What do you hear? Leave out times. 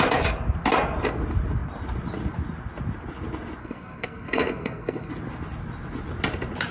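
Irregular metallic clicks and clinks as a screwdriver works the mounting-strap screw and a dual run capacitor is worked free of its bracket on an air-conditioner condenser's sheet-metal cabinet.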